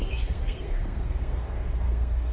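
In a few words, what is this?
birds, cutting board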